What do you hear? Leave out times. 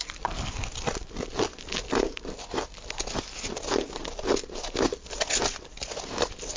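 Close-miked mouth crunching and chewing of fluffy, frosty shaved ice: a dense, irregular run of crisp crunches.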